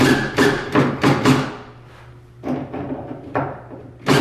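Makita cordless drill driving a screw through a metal plant-hanger bracket into the wall, run in short bursts of the trigger: about five quick bursts in the first two seconds, then another near the end.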